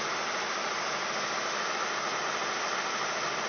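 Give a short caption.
Four-row rice combine harvester running steadily while its unloading auger empties grain into a truck: a loud, even engine-and-machinery noise with a few held tones.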